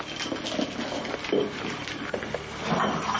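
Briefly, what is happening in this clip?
Empty glass bottles knocking and clinking together as a hedgehog pushes its way between them: a string of sharp knocks with a short glassy ring, three of them much louder than the rest.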